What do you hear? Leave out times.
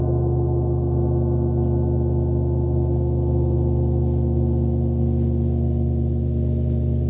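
36-inch (90 cm) KI gong played with a soft mallet.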